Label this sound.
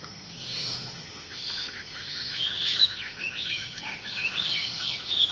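bird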